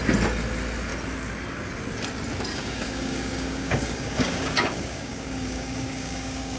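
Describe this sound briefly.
Caterpillar tracked excavator's diesel engine running steadily under hydraulic load as it digs dry soil and dumps it into a dump truck's steel bed, with a few sharp knocks from the bucket and falling earth.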